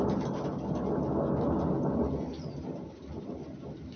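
Rolling thunder: a deep rumble, loudest for the first two seconds or so, then fading away, over light rain.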